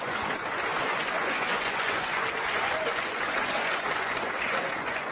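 Live audience applauding.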